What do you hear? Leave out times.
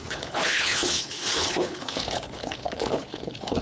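Fried chicken with a hard crust being chewed close to the microphone, with irregular crunching, along with the crinkling of a paper bag and wrappers being handled.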